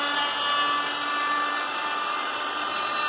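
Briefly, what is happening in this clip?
A few faint clicks.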